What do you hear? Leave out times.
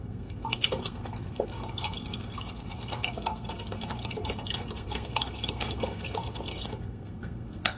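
A wire whisk beating raw eggs in a glass measuring cup.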